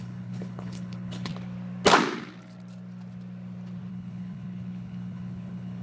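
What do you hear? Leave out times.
Ruger 22/45 Mark III .22 LR pistol firing.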